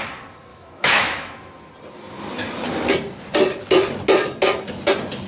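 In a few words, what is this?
hammer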